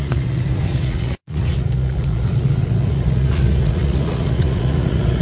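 A steady low motor rumble, cut off by a brief dropout to silence about one and a half seconds in, then running on unchanged.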